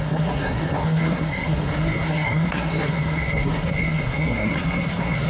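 Eurocopter Super Puma helicopter's twin turboshaft engines running on the ground with the main rotor turning: a pulsing low hum under a thin turbine whine that rises slowly in pitch as the engines spool up for takeoff. Heard through window glass, with one sharp click about halfway through.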